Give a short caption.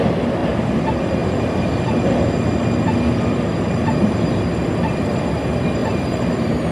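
Metro light rail train, a Siemens S70, running in on street track with a steady rumble.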